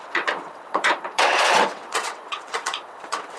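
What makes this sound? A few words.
welder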